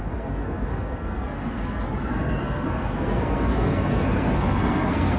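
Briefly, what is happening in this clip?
A car approaching and passing close by. Its engine and tyre noise grows steadily louder.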